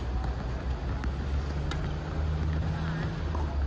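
A few faint, sharp knocks of tennis balls on a hard court, over a steady low rumble.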